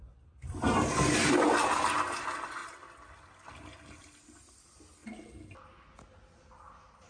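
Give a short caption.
TOTO commercial toilet with a flushometer valve flushing.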